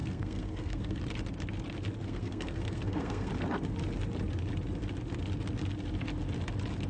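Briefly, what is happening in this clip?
Car engine running and tyres hissing on a wet road, heard from inside the cabin, with rain pattering on the windscreen.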